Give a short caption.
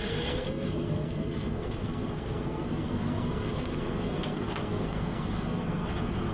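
Electric tram pulling away from a stop.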